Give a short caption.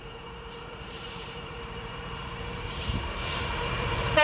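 Class 66 diesel freight locomotive approaching and growing steadily louder.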